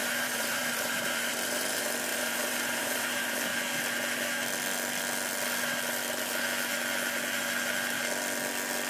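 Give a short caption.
Belt sander running steadily while the knife's fiber handle scales are pressed against the moving belt and ground down. The grinding tone shifts a few times as the work is pressed on and moved.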